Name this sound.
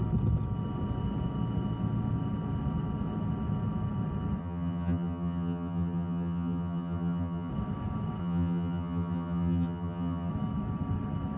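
jet engine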